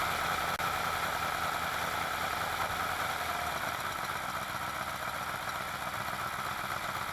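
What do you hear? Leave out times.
Alfa Romeo Montreal's 2.6-litre V8 with Spica mechanical fuel injection idling steadily on its first test run after a head-gasket repair.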